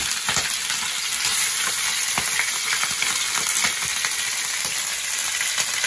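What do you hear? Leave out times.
Raw chicken pieces sizzling in hot olive oil in a paella pan. A steady hiss with frequent small pops and crackles as the meat starts to sear.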